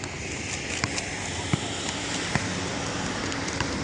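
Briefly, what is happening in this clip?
A football being juggled.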